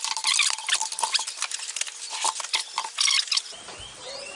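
Rapid plastic clicks and rustling as a drone flight battery and its charging cables are handled and plugged in. It cuts off abruptly near the end, leaving only a faint high steady tone.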